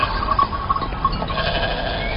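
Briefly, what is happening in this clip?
A flock of sheep bleating faintly, with several overlapping calls.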